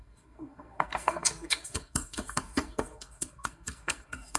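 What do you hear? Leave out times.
Wooden pestle pounding chopped siling labuyo chilies and calamansi in a wooden mortar.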